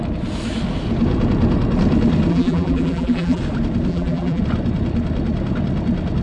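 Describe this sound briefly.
A steady low motor hum and rumble that grows a little louder in the later part, with a few brief scrapes or clicks.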